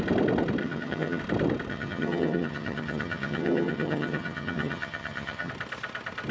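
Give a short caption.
Kubota ZT155 power tiller's single-cylinder diesel engine running with a steady chugging beat, its loudness swelling and dropping irregularly as it works through the field.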